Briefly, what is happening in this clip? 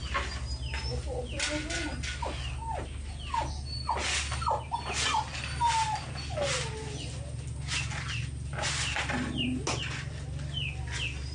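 Chickens clucking on and off, with scattered sharp knocks and clicks.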